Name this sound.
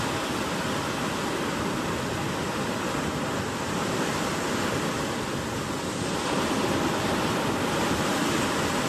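ocean waves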